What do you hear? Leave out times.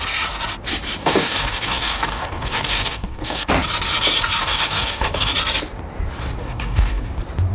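Rubbing and scrubbing on a ZF 6HP26 transmission's aluminium bell housing as it is cleaned with spray parts cleaner, a brush and a rag, with a few sharp knocks along the way.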